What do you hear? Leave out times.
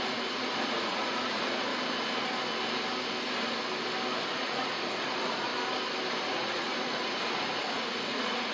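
Steady, loud drone of workshop machinery running.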